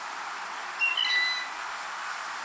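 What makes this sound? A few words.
blue jay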